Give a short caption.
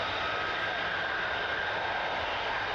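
Lockheed Martin F-35A Lightning II's jet engine running at taxi power as the fighter taxis past.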